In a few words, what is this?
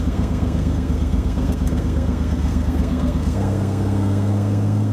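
airplane engine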